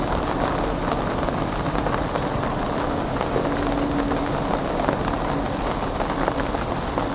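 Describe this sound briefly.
Airbus A320's twin jet engines at takeoff power as the airliner rolls down a wet runway throwing up spray and lifts off.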